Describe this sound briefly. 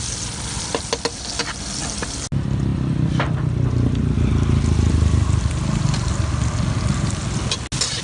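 Garlic and onion, later sliced bitter gourd, sizzling in chicken fat and butter in a wok while a spatula stirs and scrapes the pan, with frequent sharp scraping clicks.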